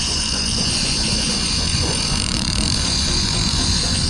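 Steady rumble of a boat under way at trolling speed, mixed with wind noise on the microphone, with a steady high whine over it.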